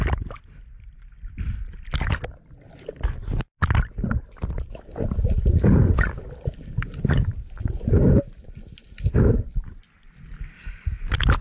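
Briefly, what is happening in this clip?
Seawater sloshing and gurgling around a camera at the sea surface as small waves wash over it, with uneven surges and sharp splashes.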